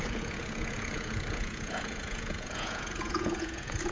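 Wind rushing over the microphone and the rumble and rattle of a mountain bike rolling over a dirt fire road, with a short steady tone near the end.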